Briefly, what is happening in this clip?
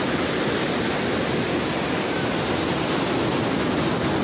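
Steady, even rushing noise with no breaks.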